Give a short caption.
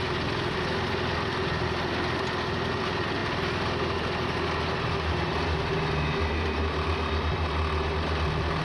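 Tractor engine running steadily while pulling a Pöttinger Europrofi forage loader wagon, with the wagon's pickup and rotor working as it gathers cut grass for silage.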